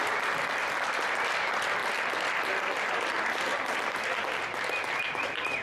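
Crowd applauding in a gym: dense, steady clapping that dies away near the end.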